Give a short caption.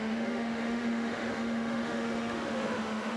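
Diesel super stock pulling tractor running at full power under load as it pulls the weight-transfer sled, with a loud, steady engine note.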